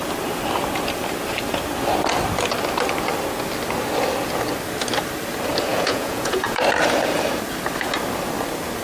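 Scattered small clicks and taps of hand tools (pliers and a screwdriver) and plastic wiring-harness clips being worked in an engine bay. The loudest come in a quick cluster about six and a half seconds in.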